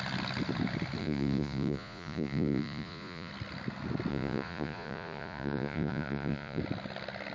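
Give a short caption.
Aeronca Champ light plane's small flat-four engine and propeller at full throttle on the takeoff run.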